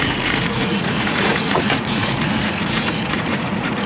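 Fishing reel being cranked, its gears and ratchet making a steady clicking whir as a hooked fish is reeled in.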